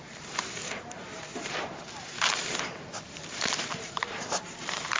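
Dry, gritty red dirt lifted by the handful, crumbled and poured back into a tub: a hiss of falling grains with sharp crunchy clicks of lumps breaking and landing. The sharpest click comes a little past halfway.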